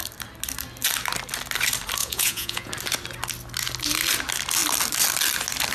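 Foil wrapper of a Pokémon Evolutions booster pack crinkling and crackling as it is handled and torn open, with a sharp crackle about half a second in.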